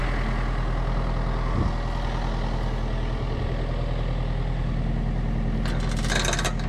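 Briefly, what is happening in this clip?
A heavy engine running steadily at a constant speed.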